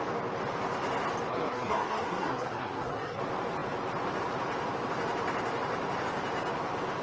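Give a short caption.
Steady drone inside a semi-truck cab at highway speed: engine hum with tyre and road noise.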